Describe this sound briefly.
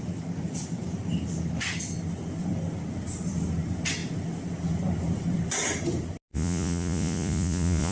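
Restaurant kitchen ambience: a steady low mechanical hum with several short clinks and scrapes of metal, as a steel ladle works in a steel serving tray of rice.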